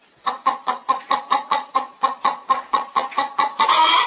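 Rapid, rhythmic hen-style clucking, about six clucks a second, building to one longer drawn-out call near the end, like a hen's laying cackle.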